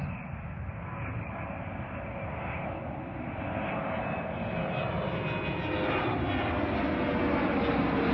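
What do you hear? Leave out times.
Boeing 717's twin Rolls-Royce BR715 turbofans at climb power just after takeoff, the jet roar growing steadily louder as the airliner climbs toward and over the listener, with an engine whine that slides down in pitch.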